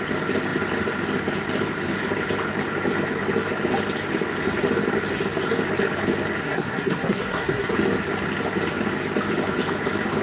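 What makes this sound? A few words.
aquarium bubbler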